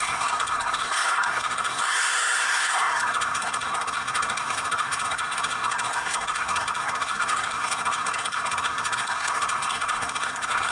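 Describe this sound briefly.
Diesel switcher sound from an ESU LokSound decoder in an N-scale Atlas VO1000 model locomotive, played through a tiny 8 mm × 12 mm speaker in the cab. The engine runs steadily.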